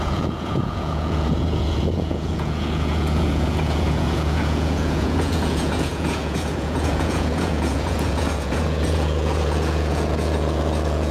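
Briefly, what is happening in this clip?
Twin WDM3A diesel-electric locomotives with ALCO 251 V16 engines running past at close range: a deep steady engine drone over wheels clicking on the rail joints.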